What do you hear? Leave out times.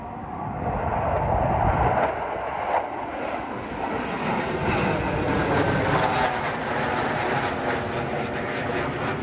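Formation of four twin-engine Sukhoi jet fighters flying over, a loud continuous jet roar whose pitch bands sweep as the formation passes.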